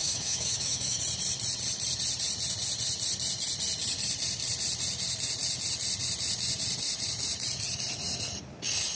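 Hand-held fiber laser welder running a weld on steel square tube: a steady bright hiss and sizzle of the weld, with a fast regular pulsing through it. It stops briefly near the end, fires again for a moment, then cuts off.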